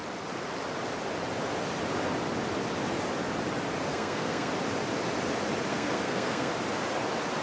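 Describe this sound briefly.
Ocean surf washing up the beach and swirling around rocks at the water's edge.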